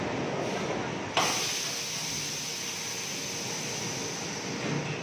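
High-frequency PVC welding machine running, with a steady hiss that starts abruptly about one and a half seconds in.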